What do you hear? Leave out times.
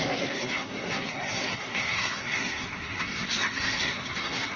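Battery-powered toy Thomas the Tank Engine running along plastic track: a steady whirring gear motor with a rasping rattle of its wheels on the track.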